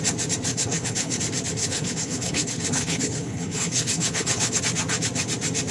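Fast back-and-forth hand scrubbing or sanding on a small part, about eight strokes a second, with a short pause about three seconds in.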